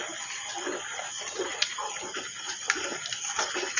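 A spoon stirring thick, wet pickle paste in a steel pan: irregular soft squelching with a few light clicks of the spoon against the metal, over a steady high-pitched background hum.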